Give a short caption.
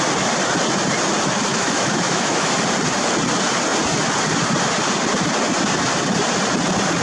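Ocean surf breaking and washing onto the beach: a steady rush of noise.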